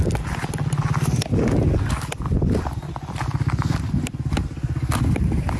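Wind buffeting the microphone with a rough low rumble, broken by scattered sharp knocks a fraction of a second to a second apart.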